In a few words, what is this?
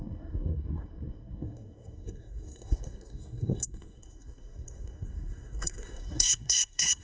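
bird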